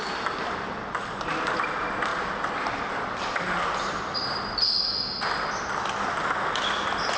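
Table tennis ball being struck back and forth in a rally: repeated sharp clicks of the plastic ball off the rubber paddles and the tabletop, over the steady background noise of a sports hall.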